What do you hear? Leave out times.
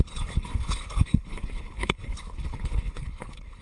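Downhill mountain bike clattering and rattling over a rough gravel trail at speed: tyres crunching and the frame and chain knocking with every bump, over a heavy rumble of wind on the microphone.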